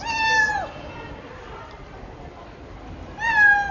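A cat meowing twice: two drawn-out meows that drop in pitch at the end, the first just after the start and the second, louder one near the end.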